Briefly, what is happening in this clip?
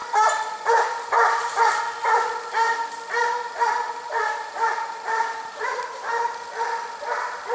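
Russian piebald hound baying on the trail of a mountain hare.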